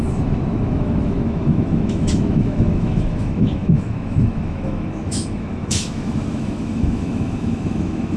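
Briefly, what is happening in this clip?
Cabin sound of a 2019 MAN 18.310 compressed-natural-gas city bus with Voith automatic gearbox under way: a low engine and road drone with rattles and clicks from the body.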